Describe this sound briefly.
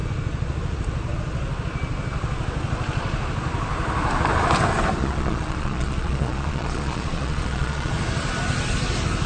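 Town street traffic heard from a car: a steady low engine rumble.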